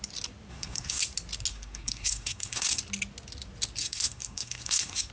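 UK £2 coins clinking against one another as a small stack is worked through by hand: irregular light metallic clicks, with about four louder clinks spread through.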